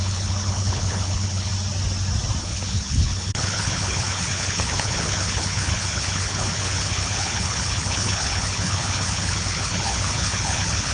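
Field insects, crickets or katydids, trilling steadily in the grass: a continuous high buzz with a fast, even pulsing chirp above it. Under it runs a steady low hum, with a brief low thump about two and a half seconds in.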